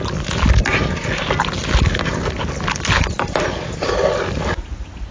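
A metal ladle scraping and knocking against a cast-iron wok as frothing buffalo milk is stirred, with a steady hiss beneath. There are a few sharp knocks, the loudest about three seconds in, and the sound drops off abruptly near the end.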